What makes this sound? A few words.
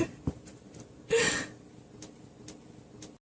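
cockatiel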